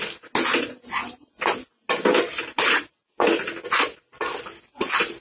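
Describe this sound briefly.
Flat spatula stirring water chestnut sabzi and cream in a metal kadai.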